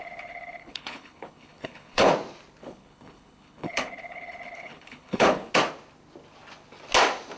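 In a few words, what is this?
telephone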